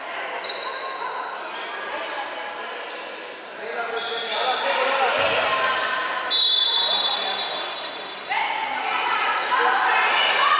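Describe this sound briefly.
Sounds of a basketball game in a large, echoing gym: players and spectators calling out, a ball bouncing on the hardwood court, and short high squeaks of sneakers.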